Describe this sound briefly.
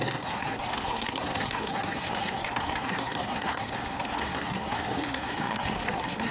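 Water trickling steadily into a garden pond, a continuous soft splashing with small drips throughout.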